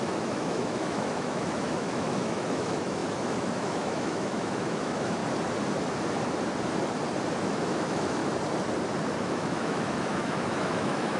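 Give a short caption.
Steady roar of a large whitewater rapid, the river's heavy waves churning and crashing.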